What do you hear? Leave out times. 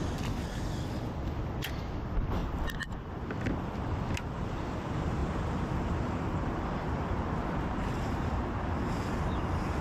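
Steady low outdoor rumble with a few short, sharp clicks scattered through it.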